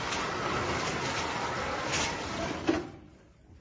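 Ride-on tracked robot turning in place on concrete: a steady mechanical grinding and rattling of its drive and rubber tracks, which stops about three seconds in. A brief voice follows near the end.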